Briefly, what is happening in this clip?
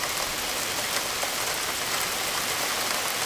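Recorded steady rain added as background, an even hiss of rainfall with fine, scattered drop patter.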